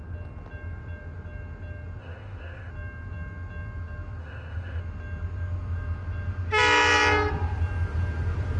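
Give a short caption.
A diesel-hauled grain train approaching, led by SSR locomotive CLF1.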